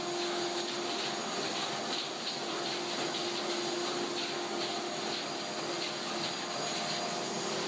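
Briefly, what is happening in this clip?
Dust-extraction web cleaner on a corrugated-board line running at full production speed: a loud, steady rush of suction air through its extraction hoses.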